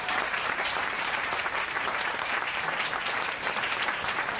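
Audience applauding a presenter onto the stage: dense, steady clapping that breaks out all at once.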